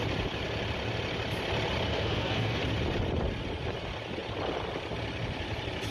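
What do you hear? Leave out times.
Fire truck's diesel engine idling under the steady hiss of a fire hose spraying water onto the ladder truck.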